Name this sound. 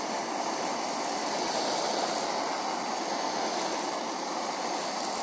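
gas torch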